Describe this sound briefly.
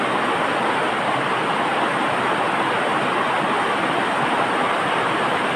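A steady, loud rushing noise that does not change.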